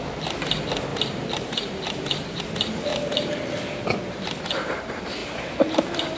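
Footsteps of hard shoes on a stone floor: a quick run of light clicks, then a few scattered ones.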